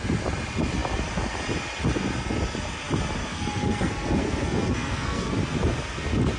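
Wind buffeting the microphone in uneven gusts over the noise of a stormy sea's waves breaking on the stony shore.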